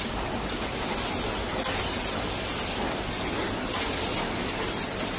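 Steady running noise of automatic wire cutting and terminal crimping machines, with a sharp clack about every two seconds.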